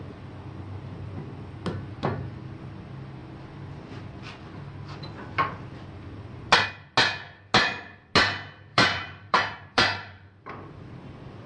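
Hammer blows on a steel truck wheel rim: a few light knocks, then a run of about seven hard, ringing strikes, roughly two a second, in the second half.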